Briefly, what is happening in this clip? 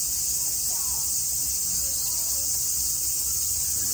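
Steady, high-pitched drone of an insect chorus, unbroken throughout, with faint short sliding calls in the background.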